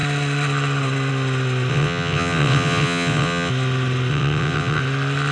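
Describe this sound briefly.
Small mini-moto racing motorcycle engine running hard at race pace.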